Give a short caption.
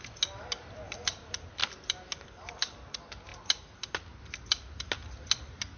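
Heritage Rough Rider single-action .22 revolver being worked by hand.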